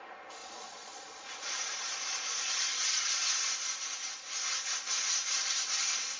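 Double-action airbrush spraying thinned paint: a steady hiss of air that starts about half a second in and gets louder about a second later.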